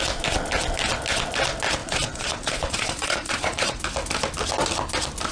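A tarot deck being shuffled by hand, the cards slapping and riffling against each other in a fast, irregular run of small clicks.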